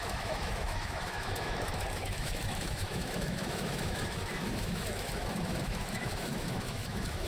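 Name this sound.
jet engine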